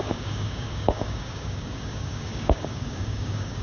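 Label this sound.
click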